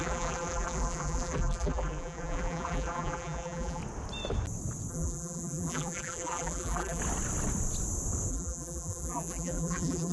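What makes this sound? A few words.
paddle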